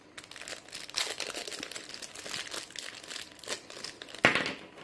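A thin clear plastic bag crinkling and rustling in irregular crackles as hands handle and open it, with one louder rustle about four and a half seconds in.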